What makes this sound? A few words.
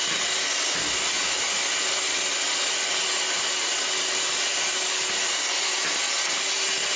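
electric mixer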